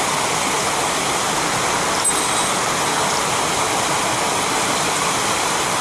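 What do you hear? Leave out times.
Small mountain stream running steadily over rocks, an even rushing of water.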